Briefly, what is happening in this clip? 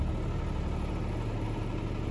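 Engine of a ride-on Thomas the Tank Engine miniature locomotive running steadily at rest.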